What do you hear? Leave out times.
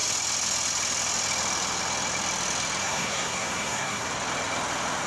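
Steady background noise: an even hiss with a faint low hum, no distinct events.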